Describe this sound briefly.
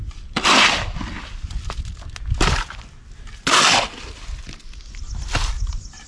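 Small shovel scraping into gravelly sand and tipping it into a bucket, over and over.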